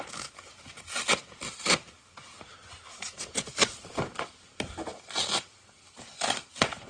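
Rustling and rubbing of a cloth-textured protective cover as it is lifted and drawn off a boxed monitor, in short irregular swishes.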